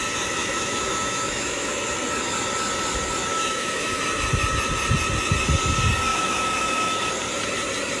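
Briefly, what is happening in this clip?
Handheld hair dryer running steadily: a continuous blowing hiss with a high, steady motor whine.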